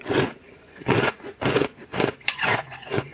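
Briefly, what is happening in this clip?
Close-miked eating: chewing and crunching mouthfuls of dark purple cubes, with many short crackling crunches in irregular runs.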